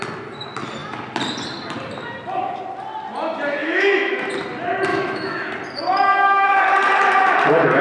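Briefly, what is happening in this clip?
Live gym sound from a basketball game: voices of players and onlookers calling out, with a basketball bouncing on the court floor.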